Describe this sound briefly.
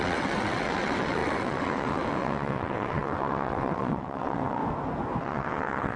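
Small hydraulic excavator running.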